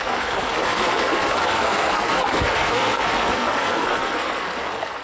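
Water falling from a raised pool wall into the pool, a steady splashing rush that fades in and fades out again, with a brief low bump about halfway through.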